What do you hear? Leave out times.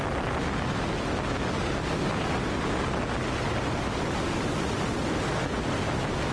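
Wind rushing over the microphone mixed with the 2022 Indian Chief's Thunderstroke 116 V-twin running steadily at highway speed, about 70 to 85 mph.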